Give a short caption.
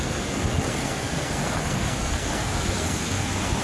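Ocean surf washing onto a beach: a steady, even rush of noise with no distinct breaks.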